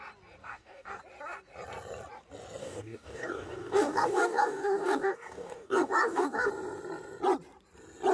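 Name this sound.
dog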